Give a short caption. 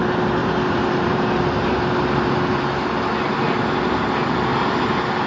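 Steady road traffic noise.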